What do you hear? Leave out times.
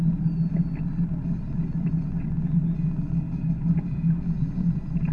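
A 21-foot Chaparral bowrider's engine running steadily under way, a constant low drone heard from the bow, with wind rumbling on the microphone.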